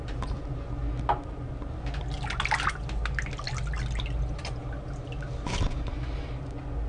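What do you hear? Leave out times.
Water splashing and dripping at a bathroom sink, with a few sharp clicks, over a steady low hum.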